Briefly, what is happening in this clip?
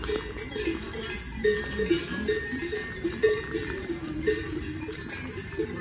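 Several cowbells clanking irregularly, overlapping at no steady rhythm.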